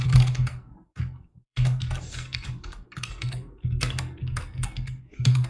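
Typing on a computer keyboard: quick runs of keystrokes, with a pause a little over half a second in and short breaks between runs.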